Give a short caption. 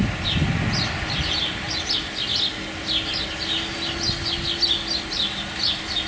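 Stick welding arc crackling and sizzling as steel square tubing is welded, in three runs.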